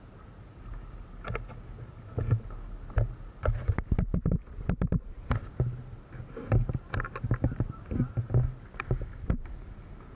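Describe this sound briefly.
Kayak paddling: paddle strokes splashing in the water, with many sharp knocks and clicks from the paddles and hull coming in bursts of several strokes.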